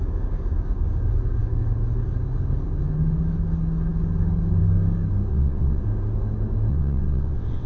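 Low, steady rumble of a vehicle engine heard inside a car cabin, with a slightly higher hum joining about two and a half seconds in for a couple of seconds.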